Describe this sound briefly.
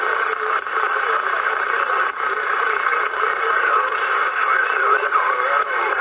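Distant stations' voices received on a Uniden Bearcat 980SSB CB radio tuned to channel 38 lower sideband (27.385 MHz), coming through its speaker thin and band-limited, with several voices overlapping over steady static.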